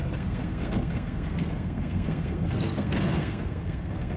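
Steady low rumble of a moving vehicle heard from inside the cabin: engine and road noise, with a couple of short knocks or rattles about a second in and about three seconds in.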